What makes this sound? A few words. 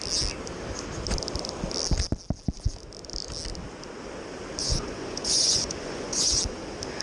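camera handling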